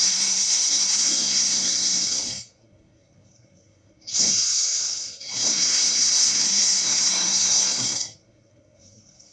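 Cordless drill running fast with a tungsten carbide burr cutting into a steel angle, a high-pitched grinding whir. It runs for about three seconds, stops, gives a short burst about halfway, then runs again for about three seconds and stops shortly before the end.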